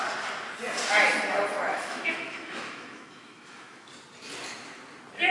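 A voice speaking, indistinct and echoing in a large hall, in two stretches: one early, then a lull, and speech again near the end.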